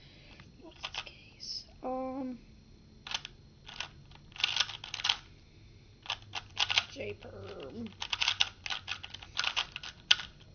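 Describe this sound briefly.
Original Rubik's brand 3x3 cube being turned quickly by hand, its plastic layers clicking in fast runs of turns with short pauses between; the cube has just been lubricated with Stardust lube.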